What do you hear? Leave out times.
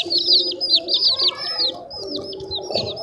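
Several baby chicks peeping rapidly and without a break.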